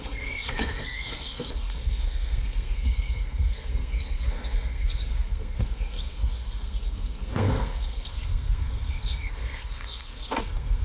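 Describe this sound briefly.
Outdoor ambience: wind rumbling on the microphone, with small birds chirping in short, repeated calls throughout.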